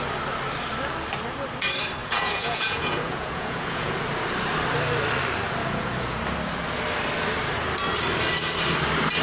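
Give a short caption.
Busy street-stall ambience: a steady hum of traffic and background voices.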